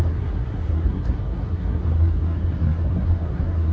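Steady low rumble of road and engine noise inside a car's cabin, cruising at highway speed.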